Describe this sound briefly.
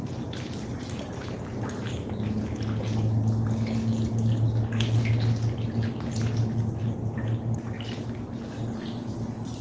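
Pond aerator bubbling up through the water.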